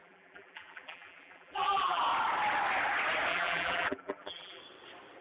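Spectators in a large hall shouting and cheering loudly for about two seconds, stopping abruptly. Before and after the cheer come a few sharp clicks of a table tennis ball over a quieter crowd hubbub.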